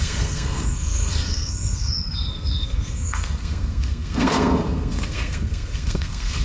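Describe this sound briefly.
Sheet-metal running board being test-fitted by hand against a pickup truck's rear fender and body: a series of irregular metal knocks and scrapes as it is shifted into place.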